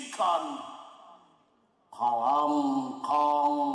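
A man declaiming a poem through a microphone and PA in a dramatic, drawn-out voice, words trailing off into hall echo. After a short pause he starts one long, held phrase.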